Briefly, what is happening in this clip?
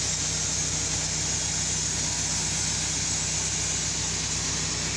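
Band sawmill running steadily, its blade cutting lengthwise through a large albasia log: a constant hum under a hiss of sawing.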